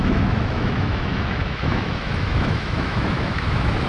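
Wind rumbling and buffeting on the camera microphone as a Piaggio MP3 Yourban three-wheeled maxi-scooter pulls away and gets under way, its engine and the traffic buried in the rush of wind.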